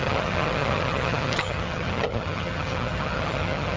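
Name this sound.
diesel truck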